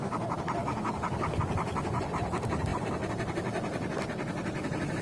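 A large dog panting quickly and rhythmically, about five breaths a second, out of breath after running. The panting grows fainter in the second half.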